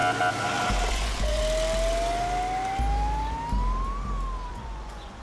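Car siren: a few short beeps, then one slow wail that rises for about three seconds and falls away, over a low engine rumble as the vehicle pulls off.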